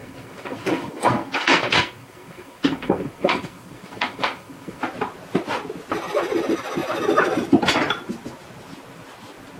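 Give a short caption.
Plywood parts and a wooden dowel being handled and fitted on a wooden workbench.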